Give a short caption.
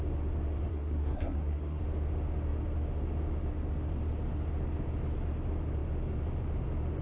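A MAN 4x4 truck's diesel engine running steadily while driving, heard as a loud, even low drone with road noise.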